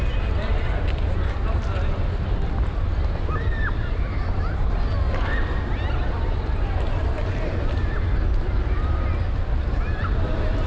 Düsseldorf, Bberkassel, under rhine bridge - düsseldorf, oberkassel, under rhine bridge
A group of young people under the bridge, steps and kicking sounds some bottles
soundmap nrw: social ambiences/ listen to the people in & outdoor topographic field recordings